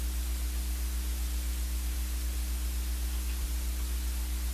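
Steady low electrical hum under an even hiss: the background noise of a recording microphone with no other sound.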